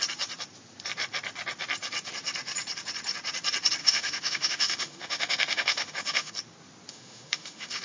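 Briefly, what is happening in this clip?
Rapid scratching strokes of stone being rubbed along the edge of a piece of green sheen obsidian, as in edge grinding while flintknapping, in several long bursts with short pauses between.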